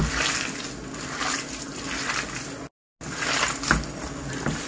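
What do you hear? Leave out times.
Hands mixing and squeezing shredded cabbage with raw minced meat, egg and spices on a ceramic platter: a soft, irregular rustling and squishing with small clicks.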